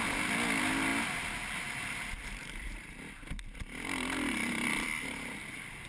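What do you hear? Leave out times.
Onboard sound of a TM MX450Fi motocross bike's single-cylinder four-stroke engine at race pace, revving up and falling back again and again. A few sharp knocks come through along the way.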